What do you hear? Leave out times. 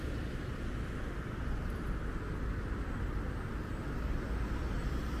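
Road traffic on a city street: a steady rumble of cars.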